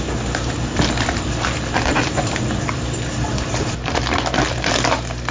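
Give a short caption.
Plastic fish-shipping bag crinkling and rustling in irregular bursts as hands work at its tightly knotted, rubber-banded neck to untie it.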